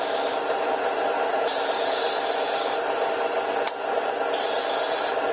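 Bench disc sander running with a steady hum while the top end of a small wooden plant marker is tilted against the disc to round it off. The gritty hiss of wood on the abrasive comes and goes in four passes of about a second each.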